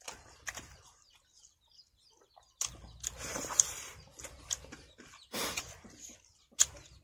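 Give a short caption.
Close-up eating sounds: chewing and lip smacks, with fingers working rice against steel plates, in an irregular string of short, sharp clicks and smacks.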